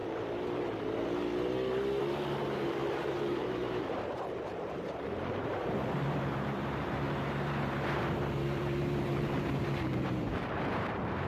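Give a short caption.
Side-by-side UTV engine running hard on and off the throttle, its pitch rising and falling again and again as the revs change.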